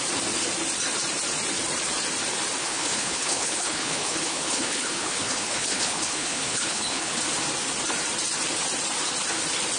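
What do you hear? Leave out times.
Hailstorm with heavy rain pelting down.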